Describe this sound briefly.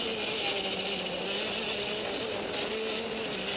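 Racing kart engine running hard on a lap, its pitch rising and falling with the corners and dipping briefly a couple of times, heard from on board over a heavy rush of wind hiss.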